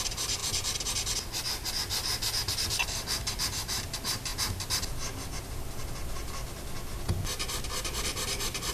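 A charcoal stick scratching across medium-surface drawing paper in quick, repeated hatching strokes. The strokes come in runs with short pauses, the longest run in the first half.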